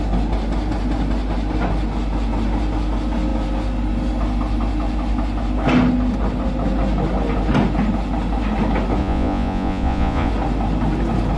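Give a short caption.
Hitachi Zaxis 210F excavator's diesel engine running steadily as it digs in a pile of broken rock, with a few sharp clanks of the bucket on stone.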